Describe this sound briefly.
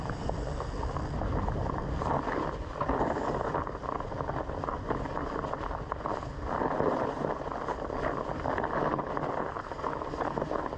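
Wind buffeting an action camera's microphone over a continuous rumbling rush from a bike riding a rough dirt trail. The loudness flutters up and down throughout.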